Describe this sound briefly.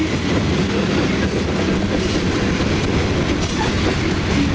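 Freight cars (tank cars, boxcars and covered hoppers) rolling steadily past on the track: a continuous rolling noise of steel wheels on rail, with scattered sharp clicks as the wheels pass over the rails.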